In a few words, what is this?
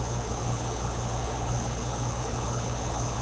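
hum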